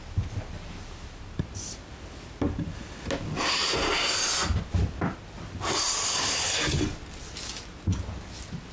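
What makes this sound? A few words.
hand plane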